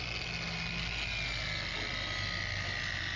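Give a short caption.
Mirka electric sander wet-sanding the clear coat on a painted motorcycle tank, its motor giving a steady whine that wavers a little in pitch.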